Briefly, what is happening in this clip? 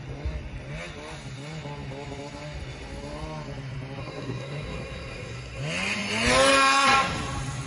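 2014 Polaris RMK 800 two-stroke snowmobile running some way off, its engine note wavering.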